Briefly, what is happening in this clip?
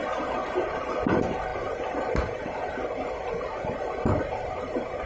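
Steady rain falling on leaves and grass, with a few sharp drip-like taps close by.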